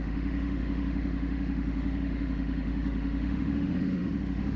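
Yamaha R1 sport bike's inline-four engine running at a low, steady pace as the bike slows to pull over, with a brief change in the note about three and a half seconds in.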